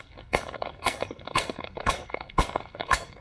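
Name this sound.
adze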